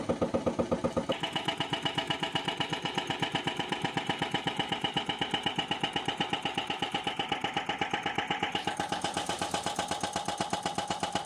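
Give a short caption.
Excavator-mounted hydraulic breaker pounding a cracked concrete road slab.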